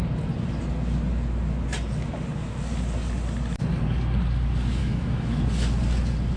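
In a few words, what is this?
train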